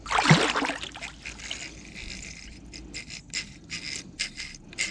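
A hooked sturgeon thrashing at the surface of an ice-fishing hole: one loud splash about half a second in, then a run of smaller splashes and sloshing water.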